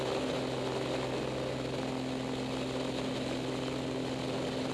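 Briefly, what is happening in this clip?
Pitts S-2B aerobatic biplane's six-cylinder Lycoming engine and propeller heard from inside the cockpit, a loud steady drone with airflow rush.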